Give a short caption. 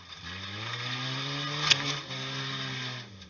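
Demolition derby car's engine revving up and falling off over and over as it drives, heard from inside the stripped-out cab. Several sharp bangs of impacts cut through.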